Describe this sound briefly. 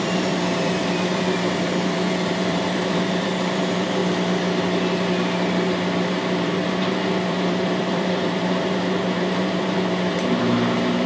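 Bosch WVT 1260 front-loading washing machine winding down from its 1200 rpm final spin: the motor and drum whine falls steadily in pitch and the running sound slowly fades as the drum slows.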